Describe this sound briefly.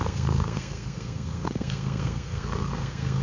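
Domestic cat purring while being stroked on the head, a low rhythmic rumble that swells and eases with each breath.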